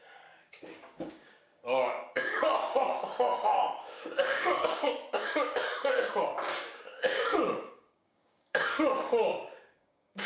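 A man coughing and clearing his throat in long fits, with strained vocal sounds. The fits start about one and a half seconds in and run for several seconds, and after a short pause a second fit comes near the end. The coughing is brought on by the fumes of the extreme hot sauce he has sprayed.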